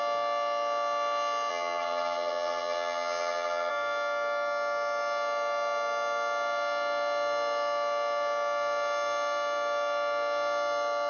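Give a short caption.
Federal Signal 2T22 dual-tone outdoor warning siren sounding a steady alert signal for a tornado drill test. Its chord holds one pitch without winding up or down, at a loud and almost constant level.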